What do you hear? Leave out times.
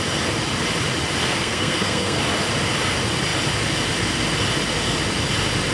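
Hot air rework station blowing a steady hiss of air to reheat and reflow the soldered transponder coil on a key fob circuit board.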